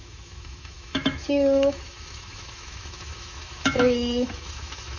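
Chopped onions frying with a steady sizzle in a cast-iron skillet while minced garlic is spooned in from a glass jar and stirred. Two short steady tones stand out over the sizzle, about a second in and about four seconds in.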